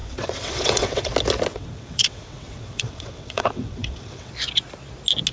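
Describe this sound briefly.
Hands handling small cosmetic bottles, jars and packaging: scattered rustling and crinkling with light clicks and knocks as containers are picked up and set down.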